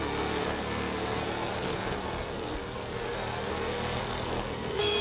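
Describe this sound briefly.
Motorcycle riding at speed, its engine running steadily under heavy wind and road noise.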